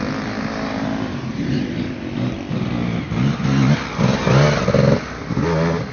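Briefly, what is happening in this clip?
Several enduro dirt bike engines revving up and down as the bikes ride past one after another, the throttle opening and easing off through the mud.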